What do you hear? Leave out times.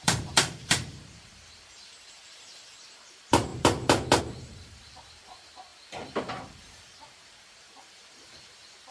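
Sharp blows of a tool against bamboo: three quick strikes.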